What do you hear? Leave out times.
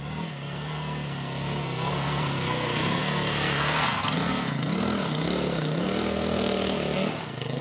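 Off-road motorcycle engine revving hard in soft sand as the bike climbs a dune, its pitch rising and falling with the throttle.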